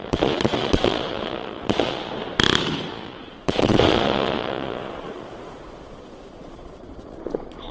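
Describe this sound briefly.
Funke Kamuro Weissblinker firework battery firing.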